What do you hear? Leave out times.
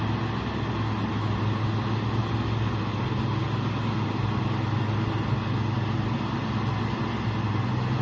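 Deutz-Fahr 100 hp tractor's diesel engine running steadily under load while driving a Maschio Extreme 266 HTI round baler in the field, the engine and baler machinery making one continuous drone.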